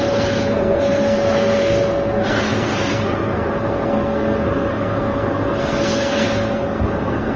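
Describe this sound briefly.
Doosan DBC250II horizontal boring machine running with a steady mid-pitched hum. Bursts of hissing cut in over it.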